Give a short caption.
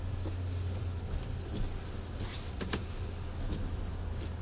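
Steady low drone of car cabin noise, the engine and tyres heard from inside a car driving slowly on snowy streets.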